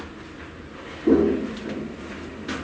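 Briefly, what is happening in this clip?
Pool balls knocking and rolling inside the pool table's wooden ball-return, in two low muffled runs.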